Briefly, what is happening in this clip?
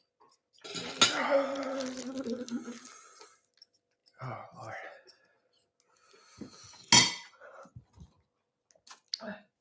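Metal spoons and forks clinking and scraping against ceramic bowls and plates as food is served and eaten.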